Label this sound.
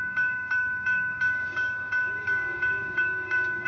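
crossing bell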